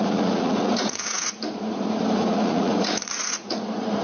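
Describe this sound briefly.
MIG welder crackling as it lays a row of short welds along a lap seam in thin auto-body sheet steel, run at a low setting.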